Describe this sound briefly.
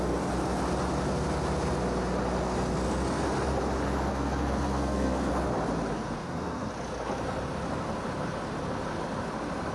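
Diesel engines of articulated dump trucks running hard as one truck tries to pull a stuck one free.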